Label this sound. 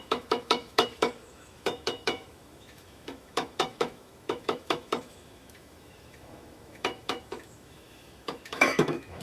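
hand tool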